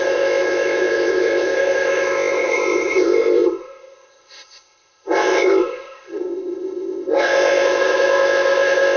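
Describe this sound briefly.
Pennsylvania Railroad three-chime steam whistle blown on a steam locomotive, sounding a steady three-note chord.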